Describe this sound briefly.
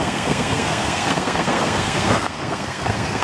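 Surf breaking and washing up the beach, with strong wind buffeting the microphone.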